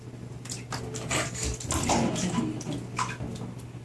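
Bathwater sloshing and splashing in a tub as small feet kick in it, a run of splashes from about half a second in until past three seconds, over a steady low hum.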